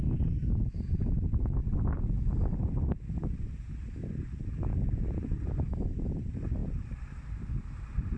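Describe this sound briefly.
Wind buffeting the microphone in a continuous low rumble.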